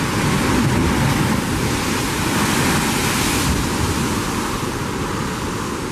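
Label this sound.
ocean surf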